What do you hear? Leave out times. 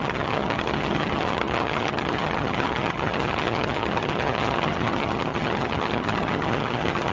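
Steady noise of a car driving through heavy rain, heard from inside the cabin: rain on the body and windshield and tyres on the wet road. A low hum comes and goes.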